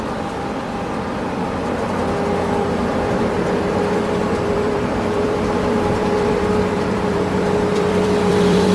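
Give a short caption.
A steady motor hum that grows gradually louder, its pitch held almost level.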